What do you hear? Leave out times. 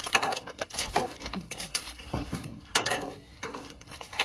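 Rummaging through construction debris in a dumpster: irregular knocks, clatter and rustling as paper cement bags, wood and other junk are shifted around by hand.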